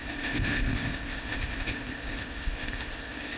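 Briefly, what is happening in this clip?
Mountain bike descending a rough dirt trail: tyres rumbling over the ground and the bike rattling over bumps.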